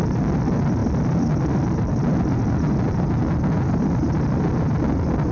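Loud, steady low rumble of a Boeing 747's jet engines at takeoff thrust, heard from inside the passenger cabin as the airliner climbs just after liftoff.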